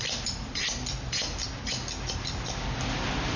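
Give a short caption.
Straight grooming shears snipping a dog's beard hair around the muzzle.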